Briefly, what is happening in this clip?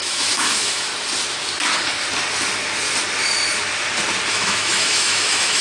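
Bubble-wrap and plastic packaging on a cardboard box crinkling and rustling as it is handled and unwrapped, with a handful of sharp snaps or pops among smaller crackles.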